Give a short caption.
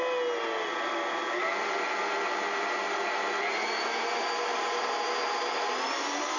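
An 800-watt Bosch Universal Plus mixer motor running empty with its dough hook turning: a steady whine.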